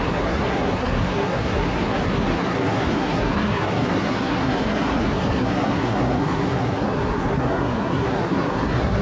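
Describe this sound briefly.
Steady, even wash of ocean surf.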